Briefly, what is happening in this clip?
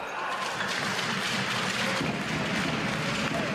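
Table tennis rally in a large hall: the ball clicks off the bats and the table, with a few high shoe squeaks.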